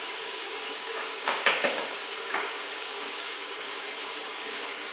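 About four sharp clacks within a second, starting about one and a half seconds in, as a large ceramic floor tile is set down onto wet mortar and knocks against the neighbouring tiles, over a steady background hiss.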